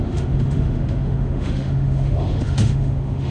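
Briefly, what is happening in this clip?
A boat's outboard motor idling, a steady low hum that pulses slightly.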